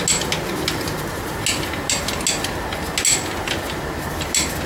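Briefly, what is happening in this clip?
Scattered clicks and knocks of gloved hands handling parts around a Ford Duratec-HE engine's throttle body.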